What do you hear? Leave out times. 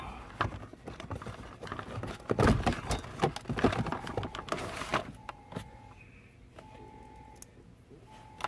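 Hands working wiring and small plastic connectors under a car dashboard: irregular rustling and clicking with a few sharp knocks.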